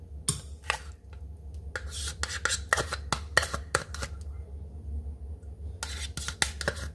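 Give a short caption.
A spoon scraping a thick creamy dairy product out of small plastic cups and knocking against a glass jar, in clusters of quick clicks and scrapes over a low steady hum.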